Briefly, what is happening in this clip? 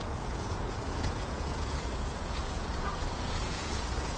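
Wind buffeting the microphone, a fluctuating low rumble over a steady background hiss like distant traffic.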